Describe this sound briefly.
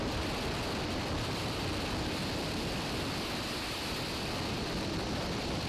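KTM Duke 200's single-cylinder engine at full throttle, revving up through the gears from a standing start.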